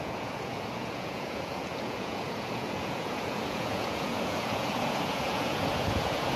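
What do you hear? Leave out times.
A small, silty mountain stream rushing and splashing down over rocks in a steady wash of water noise that slowly grows louder.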